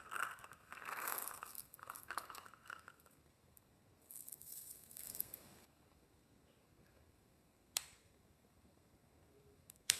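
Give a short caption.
Small plastic toy cases handled and snapped open and shut.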